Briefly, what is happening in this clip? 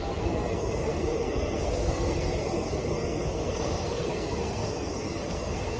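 Passenger coaches of an express train rolling past on the track: a steady rumble of steel wheels on the rails.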